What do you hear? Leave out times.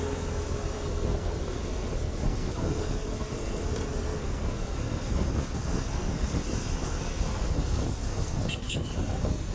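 Riding pillion on a motorcycle taxi in city traffic: wind on the microphone over the motorcycle's engine and the surrounding cars.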